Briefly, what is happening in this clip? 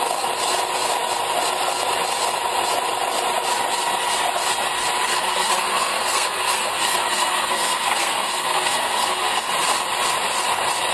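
Metal lathe running steadily as a boring bar takes the last pass through the bore of a large pulley, a steady whine over the machine noise.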